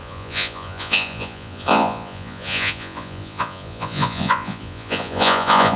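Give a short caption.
Steel screwdriver clinking, tapping and scraping against the rusted metal end cover of an electric motor while it is pried loose: a string of sharp separate clinks.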